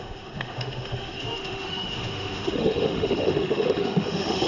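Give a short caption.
A scuba diver breathing through a regulator underwater.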